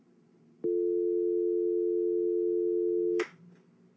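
Telephone dial tone: two steady tones sounding together, starting about a second in and cut off suddenly with a click after about two and a half seconds. It is the dead line heard after the other party hangs up.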